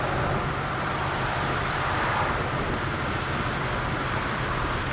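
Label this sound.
car engine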